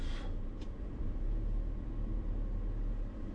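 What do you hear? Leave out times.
Steady low rumble of a vehicle on the move, road and engine noise.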